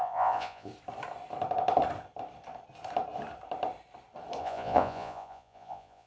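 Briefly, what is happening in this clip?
Keyboard packaging being handled: a cardboard box and its inner tray knocking and scraping, and a foam or plastic wrapping sheet rustling as the keyboard is unpacked. Irregular knocks and rustles.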